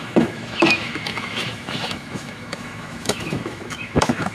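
A few short, sharp knocks and clicks: two close together in the first second, the louder just under a second in, then two more around three and four seconds in.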